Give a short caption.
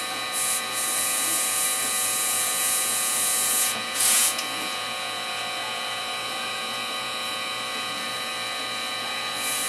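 Airbrush spraying paint: long stretches of airy hiss that start and stop as the trigger is worked, over a steady mechanical hum with several constant tones.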